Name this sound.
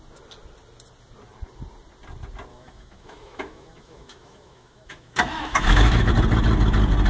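truck engine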